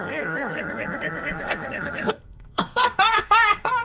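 A voice-like warbling tone whose pitch swings up and down a few times a second, the swings quickening before it cuts off about two seconds in: an edited, pitch-wobbled sound from the YouTube Poop. After a short pause, a man laughs in a quick run of short bursts.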